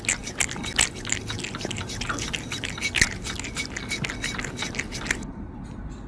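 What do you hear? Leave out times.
Kitten suckling and licking at a feeding syringe.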